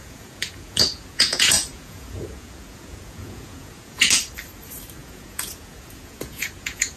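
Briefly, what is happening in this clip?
Slime being pressed and worked by hand, giving scattered sticky clicks and small pops in short clusters.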